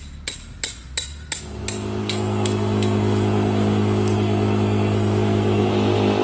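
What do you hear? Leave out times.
A hammer driving metal tent pegs into gravelly ground.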